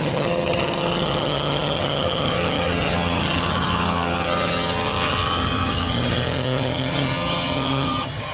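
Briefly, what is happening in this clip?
Peugeot 103 moped's two-stroke single-cylinder engine running hard under way, with a buzzing note.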